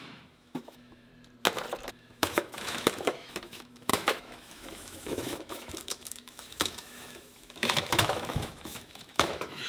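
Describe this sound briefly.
Hands handling plastic parts and packaging: a string of sharp clicks and knocks, like a plastic cover being fitted, mixed with crinkling and rustling of packing material.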